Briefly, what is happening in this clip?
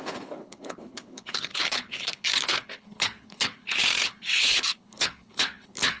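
Small magnetic balls clicking sharply as strips of them snap together, with rattling and scraping as they are slid and pressed into place on a table.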